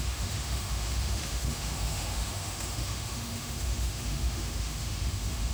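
Chicken and diced bell peppers sizzling steadily in oil in a stainless steel kadhai as they sauté.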